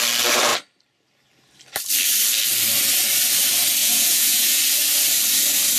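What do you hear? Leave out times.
Kärcher pressure washer running, its high-pressure jet hissing loudly onto a wet concrete path over the steady hum of the pump motor.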